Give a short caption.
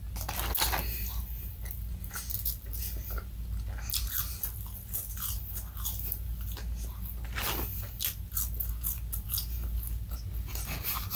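A person chewing and biting into a burger and French fries close to the microphone: irregular wet mouth clicks, smacks and soft crunches, over a steady low hum.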